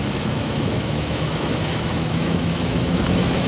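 Steady rushing background noise with a faint low hum running under it.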